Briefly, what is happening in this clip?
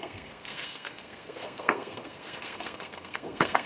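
A CD booklet being handled and leafed through: paper rustling with a few sharp clicks and taps.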